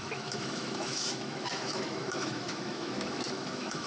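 Sugar syrup boiling in a wok over an LPG gas burner: sharp, irregular pops of bursting bubbles every second or so over a steady low rush.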